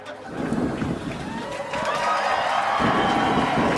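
Heavy rain with a thunderstorm rumble, building up about half a second in and growing louder through the second half.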